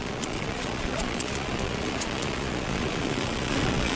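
Surf washing against a rocky breakwater at a river mouth, a steady rushing noise with wind buffeting the microphone. A few light clicks sound in the first half and a dull bump near the end.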